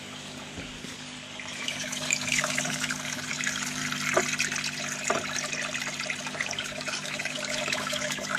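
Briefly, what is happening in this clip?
Water rushing and splashing in a small aquarium, swelling into two long louder stretches, over a steady low hum.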